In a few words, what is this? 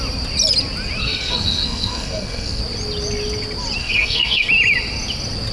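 birds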